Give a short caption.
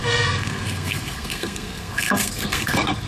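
Kitchen knives chopping shallots and green chillies on wooden cutting boards: irregular sharp knocks of the blades against the wood.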